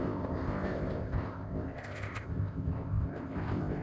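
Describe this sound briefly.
Konstal 803N tram running along street track, heard from the driver's cab.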